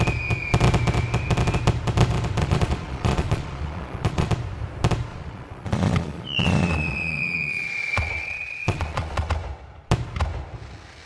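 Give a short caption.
Fireworks display: a rapid string of bangs and crackles from bursting shells.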